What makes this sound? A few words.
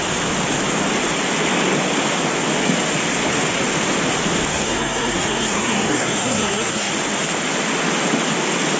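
river rapids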